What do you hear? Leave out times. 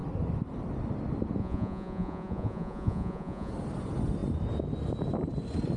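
Steady, loud engine rumble of passing motor traffic or an aircraft overhead.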